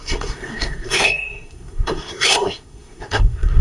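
A metal spoon scraping and clinking inside a small metal pot as sauce is scooped out. A few short scrapes, one with a brief metallic ring about a second in, and a low rumble near the end.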